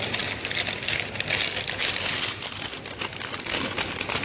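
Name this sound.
plastic packaging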